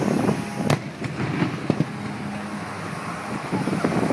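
Aerial fireworks going off: one sharp bang about a second in and a few smaller cracks, over steady background noise.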